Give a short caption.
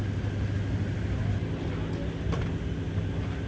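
Busy ferry quayside.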